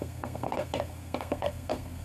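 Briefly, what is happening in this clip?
Long fingernails tapping on a cardboard tea box, many quick sharp taps.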